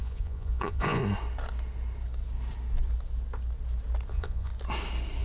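A steady low hum with a few faint small clicks of a pry tool working at a laptop battery connector, and a short cough-like throat sound about a second in.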